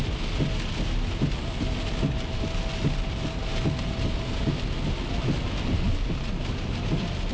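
Heavy rain drumming on a car's windscreen and roof under a steady low rumble of road noise, heard from inside the cabin. The sound drops out abruptly near the end.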